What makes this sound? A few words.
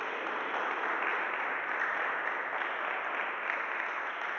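applause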